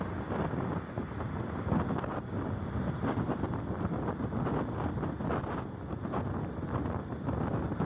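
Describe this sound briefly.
Wind buffeting the microphone on a moving vehicle, over a steady rush of road and engine noise at cruising speed.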